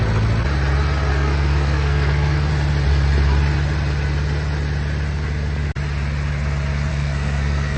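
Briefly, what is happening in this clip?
Komatsu D20P bulldozer's diesel engine running steadily while it works.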